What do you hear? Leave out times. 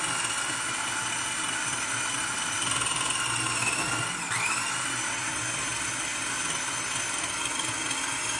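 Kenwood food processor motor running as it slices potatoes.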